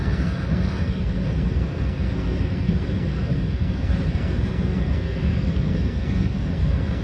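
Freight train of coal hopper cars rolling past at steady speed, a continuous low rumble of steel wheels on rail with no distinct clicks or changes.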